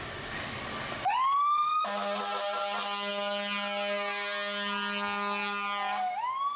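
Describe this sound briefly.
Fire ladder truck pulling out with a steady engine noise.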